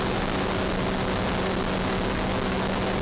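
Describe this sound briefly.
Ultralight trike's engine and propeller droning steadily at constant cruise power, under a loud, even hiss of air.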